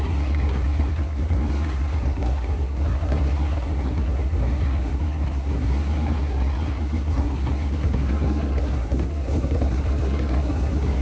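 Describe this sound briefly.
Supercharged scrap car engine running steadily at an even speed with a deep, constant drone.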